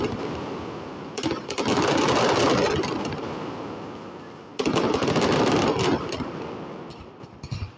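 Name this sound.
firecrackers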